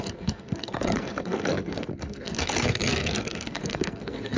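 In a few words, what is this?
plastic wrap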